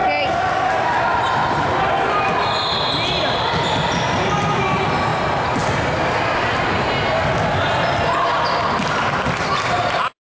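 Basketball bouncing on a hardwood gymnasium floor, amid steady chatter from players and spectators echoing in the gym.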